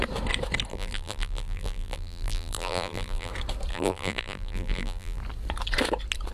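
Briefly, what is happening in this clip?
Close-miked wet mouth sounds of eating spicy beef bone marrow: chewing, smacking and sucking, mixed with many quick clicks as a metal spoon scrapes marrow out of the bone.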